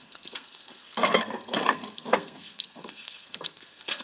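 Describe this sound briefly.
A knife chopping peeled potatoes on a thick wooden cutting board.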